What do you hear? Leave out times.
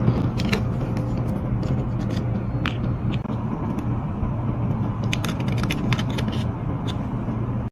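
Small sharp clicks and taps of a plastic micro SD card reader being handled, scattered irregularly over a steady low hum.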